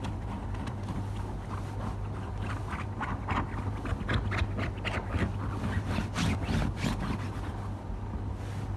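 Fingers scratching and rubbing on a fleece blanket while playing with kittens: a run of short, faint scratches through the middle, over a low steady hum.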